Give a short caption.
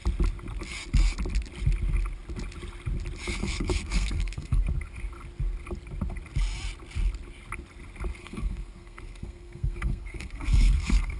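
Wind buffeting the microphone in uneven gusts, with choppy sea water splashing against a kayak's hull.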